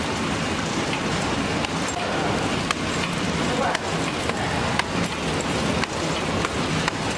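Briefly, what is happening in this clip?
Flow-wrapping packaging machine running.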